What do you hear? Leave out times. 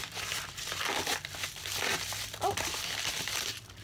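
Cardboard package being opened by hand and a white paper packet pulled out.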